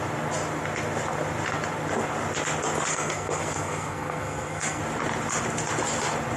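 Hands handling the motherboard's box and packaging: a scattering of light clicks, taps and rustles, in two busy runs about one and a half and four and a half seconds in, over a faint steady hum.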